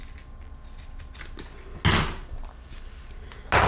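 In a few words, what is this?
table knock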